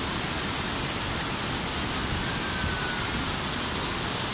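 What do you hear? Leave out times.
Tinuy-an Falls, a wide curtain waterfall, pouring into its pool: a steady rushing noise with no change in level.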